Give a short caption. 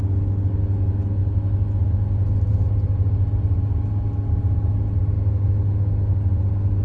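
Steady low rumble of a car driving at an even speed, heard inside the cabin: road and engine noise with a faint steady hum above it.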